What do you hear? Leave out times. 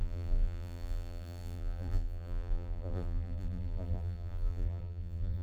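Moving vehicle running with a steady low rumble.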